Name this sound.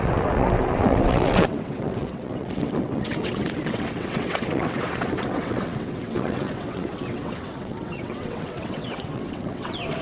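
waves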